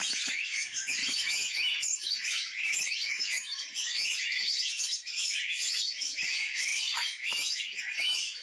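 A flock of caged small parrots (lovebirds, budgies and cockatiels) chirping and chattering continuously, many short overlapping calls.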